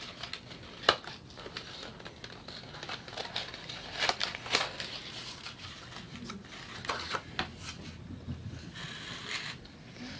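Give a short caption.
Packaging of a rugged iPod case being handled and pulled apart: irregular crinkling and rustling with sharp plastic clicks.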